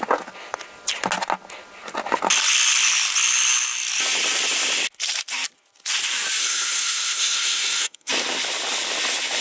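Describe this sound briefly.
A string of short, cut-together woodworking sounds. Hands handle and rub wooden blocks.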